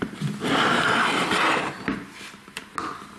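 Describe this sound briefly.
Hard plastic Play-Doh playset being handled.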